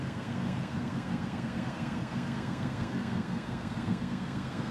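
Three Packard V12 gasoline engines of a WWII Higgins PT boat running at idle speed underway, a steady low rumble, with water rushing along the hull and wind on the microphone.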